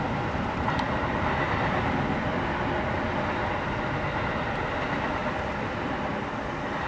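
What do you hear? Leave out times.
Steady rumble of distant traffic.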